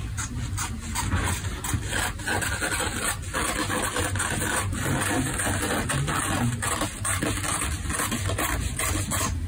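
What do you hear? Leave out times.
Scissors cutting through fabric.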